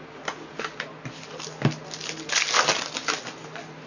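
Foil trading card pack wrapper crinkling as it is torn open, a loud crackling burst about two seconds in. A few sharp clicks from handling cards come before it.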